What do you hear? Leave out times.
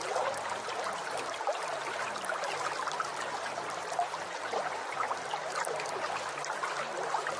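Running water of a small stream, a steady babbling trickle dotted with many tiny splashes.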